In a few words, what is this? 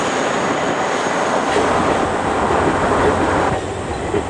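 train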